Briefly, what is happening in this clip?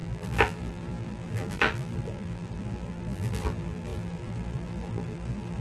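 Kitchen knife dicing raw potatoes on a cutting board.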